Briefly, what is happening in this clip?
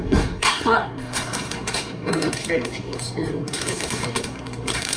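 Kitchen handling sounds: clinks and knocks of a spice jar and a glass mixing bowl, and the crinkling of a plastic bag of shredded cheddar being opened and tipped out. A steady low hum runs underneath.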